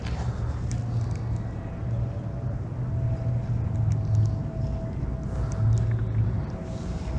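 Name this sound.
ambient noise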